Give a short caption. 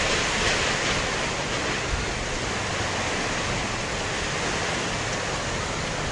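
Heavy tropical-storm rain pouring steadily, with gusts of wind.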